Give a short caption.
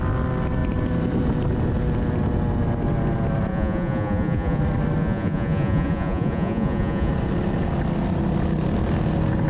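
Engines of a pack of quad ATVs and dirt bikes riding along a street, their pitch rising and falling as they rev and shift.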